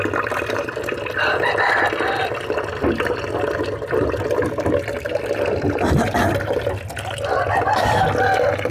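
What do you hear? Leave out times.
Roosters crowing and chickens clucking, several loud calls, over water splashing from a leaking pipe into a plastic bucket.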